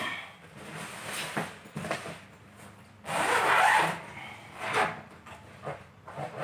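Zipper on a padded fabric carry bag being pulled open, with a rasping run of about a second near the middle, among softer fabric rustles and handling noises.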